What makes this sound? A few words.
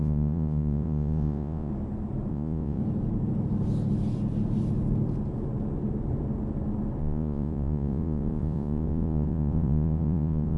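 car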